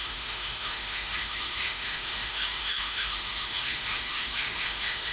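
Wire brush scrubbing over a stripped diecast metal car body shell in quick repeated strokes, a scratchy rasping sound, to clean stubborn muck off the bare metal.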